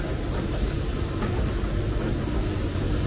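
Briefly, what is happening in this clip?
Steady low rumble and hiss of a mall's background noise heard from a moving escalator, with a few faint ticks.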